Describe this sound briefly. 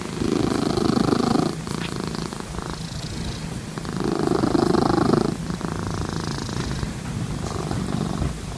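Calico cat purring.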